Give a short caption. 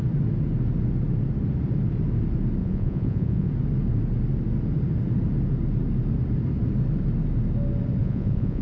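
Steady low drone of a jet airliner in flight, engine and airflow noise heard inside the passenger cabin.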